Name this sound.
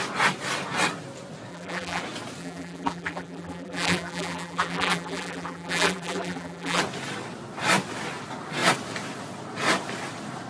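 hand saw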